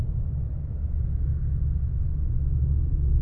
Rogerville, France - The trucks road
Walking to the Normandie bridge, we had to walk along this road. This is an enormous road intended for trucks. There's one car for twenty trucks. Recording of this 'mad road' !
21 July 2016, ~08:00